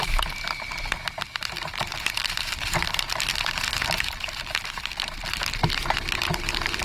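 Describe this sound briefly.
Dense, irregular tapping and crackling of raindrops hitting a helmet-mounted action camera's waterproof housing, over a steady hiss.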